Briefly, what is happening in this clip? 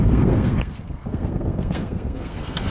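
Whirring of a wind-powered car's ducted turbine rotor and drivetrain as it is pushed off and gets rolling, with a faint gliding whine.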